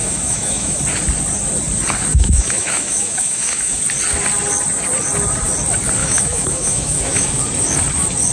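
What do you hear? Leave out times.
Insects chirping steadily at a high pitch, with footsteps crunching over dry ground and brush and scattered twig snaps.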